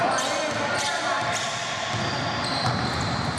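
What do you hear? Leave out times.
A basketball bouncing on a hardwood gym floor during play, with players' shouts and calls ringing in a large, echoing hall.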